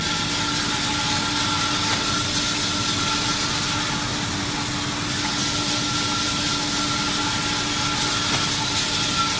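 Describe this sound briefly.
Automatic band saw for paper logs running.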